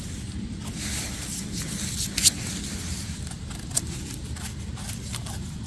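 Footsteps and rustling through leaf litter on the forest floor, with scattered small cracks and one sharper crack about two seconds in, over a steady low rumble on the microphone.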